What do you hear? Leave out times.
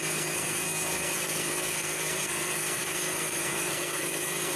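Snowmobile engines running steadily, a loud even engine sound with a chainsaw-like edge that does not rise or fall.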